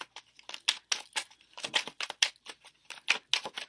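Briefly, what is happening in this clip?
A tarot card deck being shuffled by hand: a quick, irregular run of short papery card clicks and slaps.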